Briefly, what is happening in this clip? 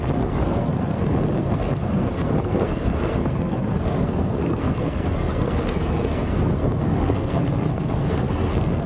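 A small motorcycle riding steadily along an open road: wind rushing over the handlebar-mounted microphone, with the engine running at an even cruise underneath. There are no gear changes or sudden sounds.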